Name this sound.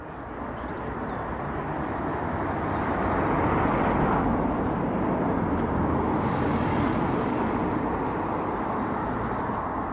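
vehicle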